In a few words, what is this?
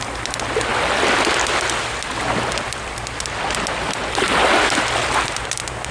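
campfire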